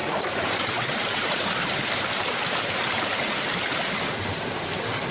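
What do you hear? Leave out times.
Shallow stream running steadily over rocks, with water splashing as chillies and cucumbers are rinsed in a basket held in the current.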